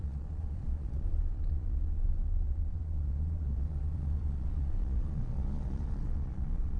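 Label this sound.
car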